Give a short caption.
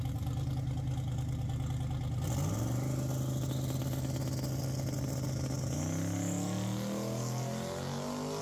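Chevrolet Silverado drag-racing pickup truck's engine revving up and down repeatedly.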